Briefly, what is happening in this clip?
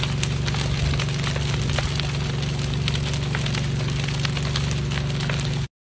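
Fire crackling over a steady low engine hum.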